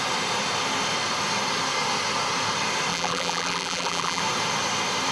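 Steady white-noise hiss from a white-noise generator played through a loudspeaker, the test signal used to tune a smartphone's microphone equalizer.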